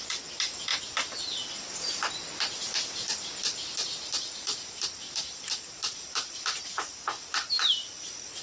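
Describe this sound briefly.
Hammering on bamboo and timber joints.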